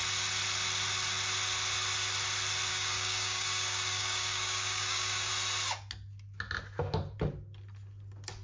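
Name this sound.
electric screwdriver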